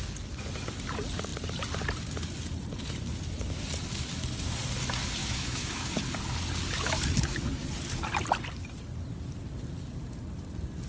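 Tall grass and reed stems rustling and crackling as hands and metal tongs push through the clumps. The rustling is steady with small snaps until about eight and a half seconds in, then grows quieter.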